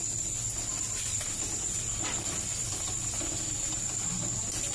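Crickets trilling steadily at a high pitch, over a low steady hum.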